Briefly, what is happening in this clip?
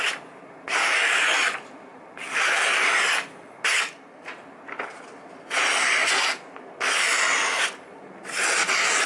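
Freshly sharpened kitchen knife slicing through a sheet of printed paper, a paper-cutting test of the edge.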